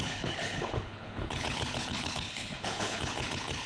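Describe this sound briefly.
Electric gel blasters firing on full auto.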